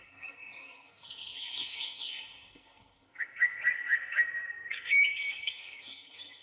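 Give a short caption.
Small songbirds chirping and singing in series of quick, high, downward-sweeping notes.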